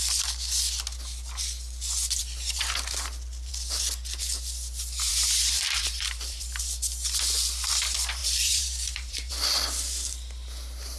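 Irregular rustling and scratching of paper being handled, loudest in a short scrape about five and a half seconds in, over a steady low hum.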